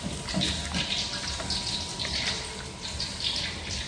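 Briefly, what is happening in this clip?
Liquid splashing and pouring as coconut-milk fish curry is ladled from an aluminium wok into a container, with a few short clinks of the ladle.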